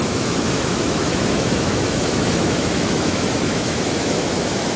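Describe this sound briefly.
Ocean surf.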